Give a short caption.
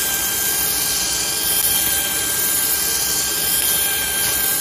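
A CNC cutting machine cutting the outer contour of a part: a steady hiss with a steady whine over it. The hiss sweeps in a slow repeating wave as the cutting head travels.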